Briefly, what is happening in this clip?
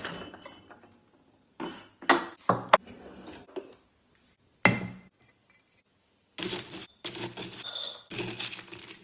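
Kitchen handling noises as breakfast is put together: a string of thunks, knocks and clinks from a plastic canister, a ceramic bowl and a spoon on a wooden counter.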